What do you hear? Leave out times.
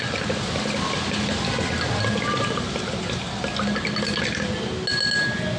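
Wooden skewer stirring salt water in a small glass jar, with light ticks and scrapes against the glass.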